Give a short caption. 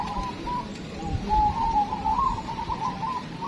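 Many caged zebra doves (perkutut) cooing at once, their rolling, trilled coos overlapping into an unbroken chorus.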